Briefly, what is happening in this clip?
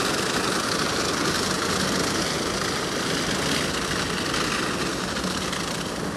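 WashTec Combiwash Silverlight rollover car wash running: spinning brushes swishing and slapping against the car with water spray and the gantry's motors.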